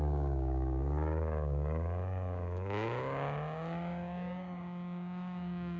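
Off-road race vehicle's engine revving hard under load, its pitch wavering up and down, then rising and holding steady from about two and a half to three and a half seconds in. The vehicle has a characteristic creaky sound.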